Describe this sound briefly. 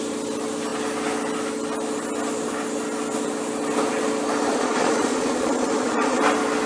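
Spraying equipment running.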